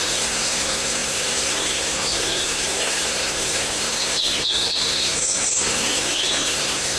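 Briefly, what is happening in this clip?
Nature recording.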